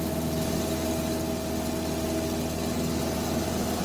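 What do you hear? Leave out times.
Cessna 172's piston engine and propeller running steadily, heard inside the cabin in flight.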